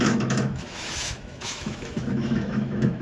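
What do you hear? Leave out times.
Pliers gripping and turning a brass gas fitting on the underside of a stainless steel cooktop: irregular metal scraping and rubbing.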